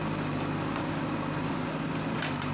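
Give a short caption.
JCB 3DX backhoe loader's diesel engine running steadily while its backhoe arm digs soil.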